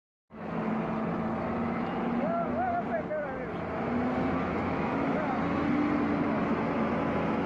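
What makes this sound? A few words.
grader engine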